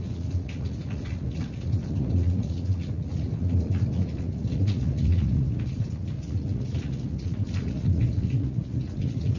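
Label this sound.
rain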